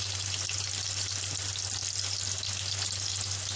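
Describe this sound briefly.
Sliced onions sizzling in a hot wok, a steady crackle over a constant low hum.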